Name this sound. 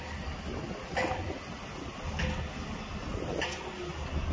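construction machinery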